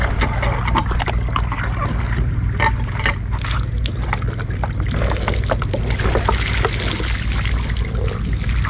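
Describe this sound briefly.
Water from a pump pouring and splashing as a person washes under it: irregular splats and trickling over a steady low hum.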